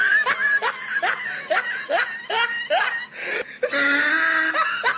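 A person laughing in a long run of short, breathy laughs, about two a second, ending in a longer drawn-out sound near the end.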